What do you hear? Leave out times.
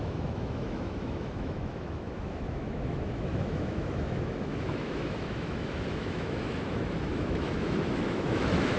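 Ocean surf washing and churning against the jetty rocks, with wind buffeting the microphone.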